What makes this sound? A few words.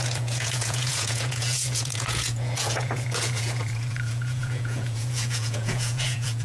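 paper handling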